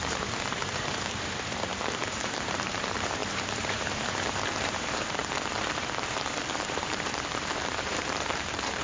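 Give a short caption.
Heavy rain falling steadily on a wet road, an even hiss.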